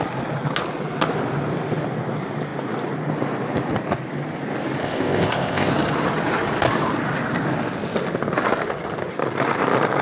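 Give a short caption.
Skateboard wheels rolling over rough street pavement and sidewalk bricks, broken by about eight sharp clacks of the board striking the ground as the skaters pop and land tricks.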